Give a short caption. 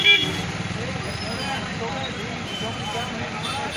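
Street traffic noise of idling and creeping motorbikes and cars, with crowd chatter.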